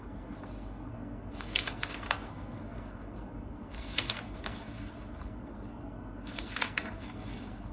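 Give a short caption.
Pages of a paper comic magazine being turned by hand.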